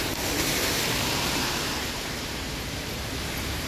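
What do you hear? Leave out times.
Steady hiss of wet-street outdoor ambience.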